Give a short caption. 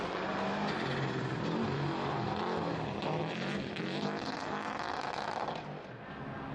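Subaru Legacy RS Group A rally car's turbocharged 2.0-litre flat-four boxer engine driven hard, revving up and down repeatedly.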